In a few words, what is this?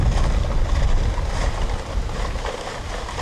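concrete mix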